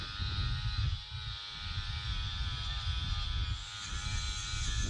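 Earthquake XT 20V brushless 4-1/2 in. cordless angle grinder running under load, a 30-grit flap disc grinding rust off a brake rotor, with a steady high whine. Wind buffets the microphone with an uneven low rumble.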